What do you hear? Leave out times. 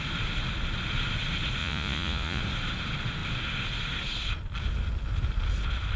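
Small motorcycle riding at speed, its engine running steadily under heavy wind buffeting on the bike-mounted camera's microphone.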